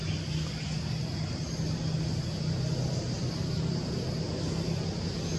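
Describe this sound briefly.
A steady low engine drone with an even high hiss above it, unchanging throughout.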